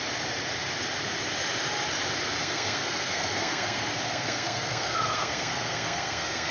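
Ocean surf on a sandy beach: a steady rush of breaking waves.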